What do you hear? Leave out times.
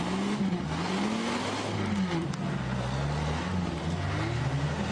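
4x4 engine revved hard over and over.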